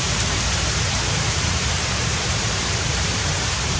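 Steady outdoor background noise: an even rushing hiss over a low rumble, with no distinct events.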